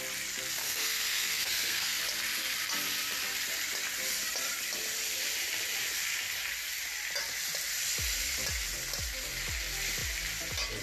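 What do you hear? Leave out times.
Vegetables sizzling as they are stir-fried in a stainless steel wok over a gas flame, with a metal spoon scraping and clicking against the pan.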